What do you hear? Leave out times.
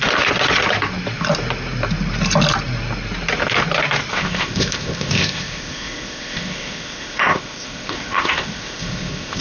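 Kitchen cooking sounds: liquid poured into a saucepan, with scattered clinks and knocks of pots and utensils.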